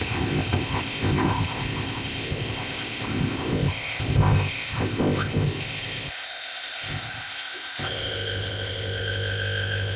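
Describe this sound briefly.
Kywoo Tycoon 3D printer printing: fans running steadily under stepper motors that buzz in quickly changing tones as the print head and bed move.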